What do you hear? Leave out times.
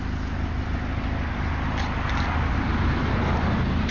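Acura TSX sedan's engine idling, a steady low hum, with a few light clicks and scuffs.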